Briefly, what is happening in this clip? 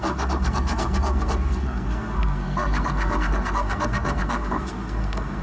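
A coin scratching the scratch-off coating from a paper scratch card.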